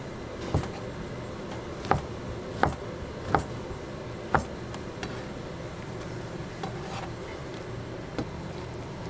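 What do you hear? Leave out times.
A large knife chopping through a stack of fish cake sheets on a cutting board.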